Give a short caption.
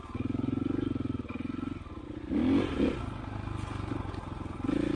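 KTM 500 EXC single-cylinder four-stroke enduro engine under way on a trail, its note rising and falling with the throttle, with a few sharp surges and several knocks from the bike.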